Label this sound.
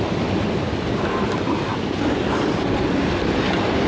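ocean surf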